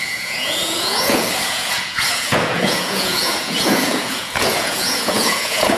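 Radio-controlled solid-axle monster truck's electric motors and gears whining, rising in pitch several times as it accelerates. A few sharp knocks come as it runs over the jump ramp and lands.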